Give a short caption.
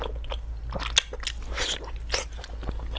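Close-miked eating: biting and chewing braised pork belly, a dense run of small sharp clicks and crunches with a few longer bites, over a steady low hum.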